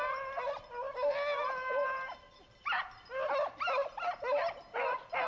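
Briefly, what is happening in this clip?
Hunting hounds baying on a hare's track.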